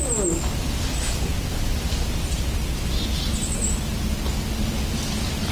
Parry Sound, Unorganized, Centre Part, ON, Canada - Moose Cow&Bull MatingSeason Oct72015 0916
Cow and Bull moose calling and moving through woods during mating season in October, 2016. Recorded at Warbler's Roost in South River, Ontario, Canada.
7 October 2015, ~09:00